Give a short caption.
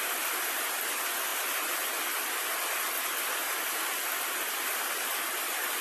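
Steady storm rain falling, an unbroken hiss with a few sharp ticks of drops.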